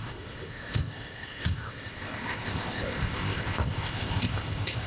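Large butcher's knife chopping goat meat on a wooden chopping block: sharp single chops, three in the first two seconds and two more around four seconds in. A low steady hum comes up behind them about halfway through.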